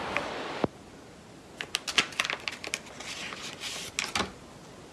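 Single-use makeup remover wipe packet being opened by hand: a soft rustling hiss that stops abruptly, then a string of crinkles and crackles as the wrapper is torn and worked open.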